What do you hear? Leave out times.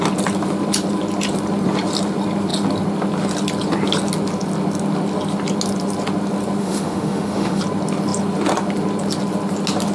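Two people eating roast chicken by hand: scattered short wet clicks and smacks of chewing and of fingers tearing the meat, over a steady low background hum.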